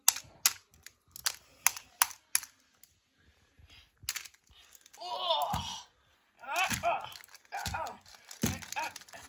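A quick run of sharp plastic clicks and knocks as toy action figures are handled and clashed together, then from about five seconds in a child's voice making wordless play-fight sounds in several short bursts.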